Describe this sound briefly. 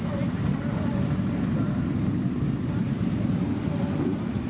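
A column of motorcycles rolling slowly past at low revs, their many engines blending into one continuous rumble. Now and then a single bike's engine rises and falls in pitch as it is throttled up.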